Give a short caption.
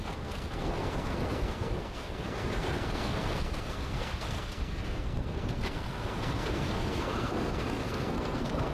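Wooden roller coaster train rumbling and clattering along freshly re-tracked wooden track, heard from a seat on the moving train.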